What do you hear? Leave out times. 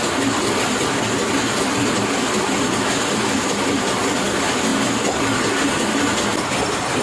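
Heidelberg offset printing press running, a steady dense mechanical clatter.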